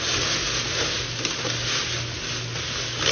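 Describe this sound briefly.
Thin plastic bag crinkling and rustling as gloved hands twist it and knot it shut, with scattered sharp crackles.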